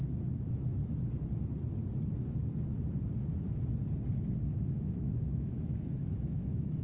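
Steady low rumble of an airliner's engines and airflow, heard from a seat inside the passenger cabin.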